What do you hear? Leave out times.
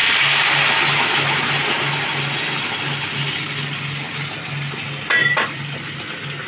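Warm water poured into a hot kadai of oil-fried taro and potato pieces.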